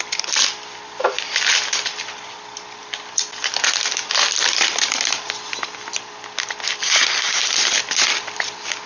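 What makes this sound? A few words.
snack bag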